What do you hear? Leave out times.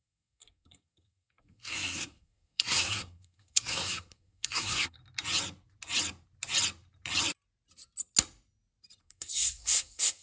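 A flat hand file scraping back and forth across the rusty iron head of an antique nail puller clamped in a vise, about ten even strokes, with a few sharp metal clicks before and after.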